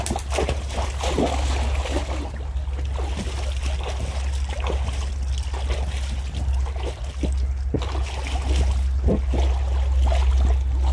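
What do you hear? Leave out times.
Air escaping from an inflatable vinyl dragon through its open Boston valves.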